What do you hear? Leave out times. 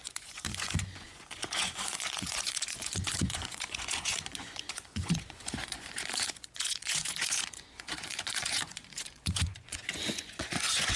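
Foil-wrapped baseball card packs crinkling and rustling as they are pulled one after another out of a cardboard hobby box and handled: a dense, irregular run of crackles.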